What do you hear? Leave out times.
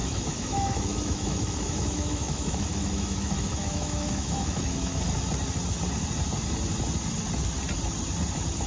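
Invacare TDX SP2 power wheelchair driving over asphalt: a steady rolling rumble from its tyres, mixed with wind on the microphone.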